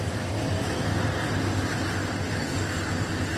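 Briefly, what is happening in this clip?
A de Havilland Canada Dash 7's four turboprop engines running steadily.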